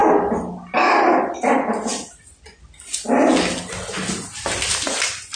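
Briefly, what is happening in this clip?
A kitten growling over its food in a run of short, repeated growls.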